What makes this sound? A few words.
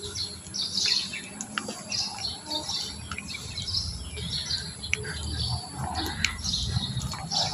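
bird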